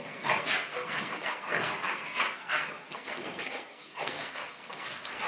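An American Bulldog puppy and a blue pit bull play-fighting on a tile floor, making a run of irregular scuffles and clicks, with the dogs panting.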